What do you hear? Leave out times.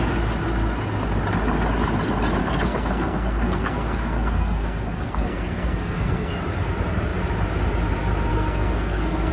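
Heavy earthmoving machinery at work, a bulldozer and dump trucks with their diesel engines running steadily, with a few short clanks.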